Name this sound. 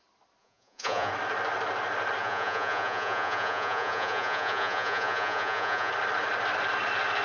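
lathe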